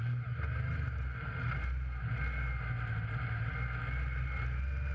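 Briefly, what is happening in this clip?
Yamaha YXZ1000R side-by-side's three-cylinder engine running under way on a dirt trail, heard from inside the cab, its note rising and easing off as the throttle changes.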